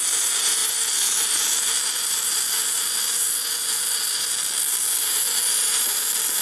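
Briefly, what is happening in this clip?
MIG welding arc running one continuous vertical-down (downhill) bead on thick steel plate.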